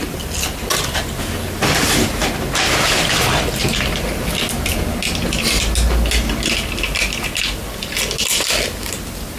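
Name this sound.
chewing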